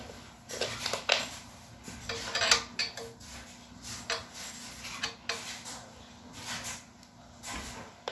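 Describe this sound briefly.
Short metal clicks and clinks of a small Allen key turning a screw in a Hover-1 Buggy's steel frame, with the frame's metal parts knocking together as they are handled.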